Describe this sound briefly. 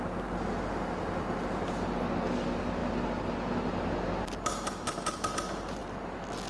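Steady kitchen background hum.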